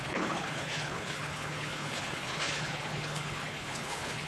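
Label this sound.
ship ambience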